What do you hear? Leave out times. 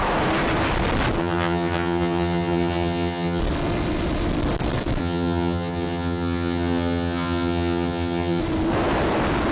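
FPV quadcopter's brushless motors and propellers whining through its onboard action camera's mic, the pitch shifting up and down as the throttle changes.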